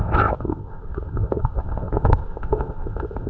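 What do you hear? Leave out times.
Sound from a camera under water: muffled, irregular sloshing and gurgling of seawater moving against the camera housing.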